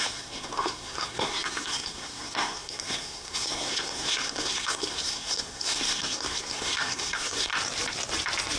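Screwdriver and gloved hands working at the lathe's RPM gauge face panel, setting its small screws: irregular light clicks, ticks and scraping, with one sharper click about two and a half seconds in.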